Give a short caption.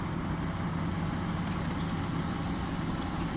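Komatsu D85E-SS crawler bulldozer's diesel engine running steadily under load as the dozer pushes and spreads dirt with its blade, a constant low drone.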